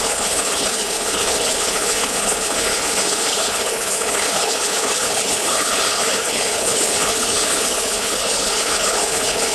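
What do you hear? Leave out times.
Stationary belt sander running steadily, with a wooden razor handle scale pressed against the moving belt, its steady motor hum under a rough sanding hiss that strengthens and eases as the wood is worked.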